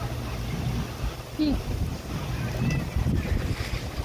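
Wind buffeting an outdoor microphone as a low, uneven rumble that gusts harder about three seconds in, with a man's short "hmm" between.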